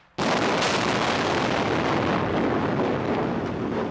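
Explosive demolition of a steel truss bridge: a sudden loud blast about half a second in, followed by a long rushing rumble of the collapsing steel and debris falling into the river that slowly fades.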